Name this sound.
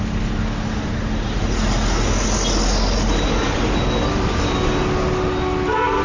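road traffic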